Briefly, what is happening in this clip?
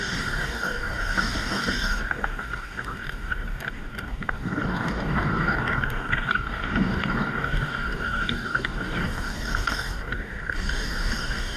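Scuba diver breathing through a regulator underwater: a hiss on each inhale alternating with a low rumble of exhaled bubbles, a few slow breaths in all, with scattered sharp clicks.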